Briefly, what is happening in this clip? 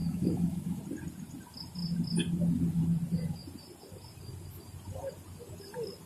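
Crickets chirping in a steady pulsing trill.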